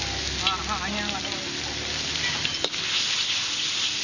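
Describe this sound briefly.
Noodles sizzling as they are stir-fried in a wok over a charcoal fire.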